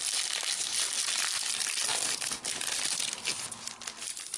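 Trading card pack wrapper being torn open and crinkled by hand, a dense crackling that dies down near the end.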